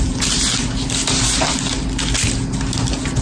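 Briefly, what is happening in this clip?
Plastic bench scraper scraping and cutting crumbly scone dough on crinkling parchment paper, with gloved hands pressing the dough, as the dough is cut and stacked to build flaky layers.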